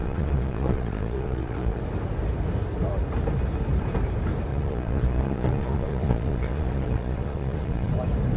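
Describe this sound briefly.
Passenger carriage running on rails: a steady low rumble with scattered faint clicks from the wheels.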